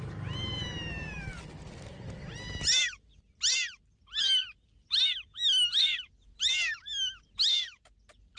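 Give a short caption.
Cats meowing: a series of separate drawn-out meows.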